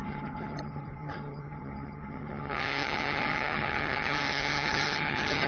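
Twin Honda 90 hp four-stroke, four-cylinder outboard motors running under way with a steady drone. About three seconds in, a louder rushing noise of churning prop wash comes in and holds.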